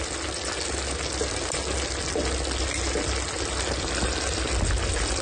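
Mutton and tomatoes frying faintly in a karahi, with a few light clicks of a metal utensil against the pan as the tomato skins are picked off.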